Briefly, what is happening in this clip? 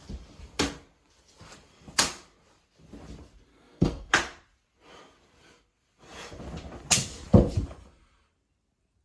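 Bare feet stamping and shuffling on a wooden floor during a martial-arts form: about a dozen sharp impacts at uneven intervals, with fainter scuffs between them.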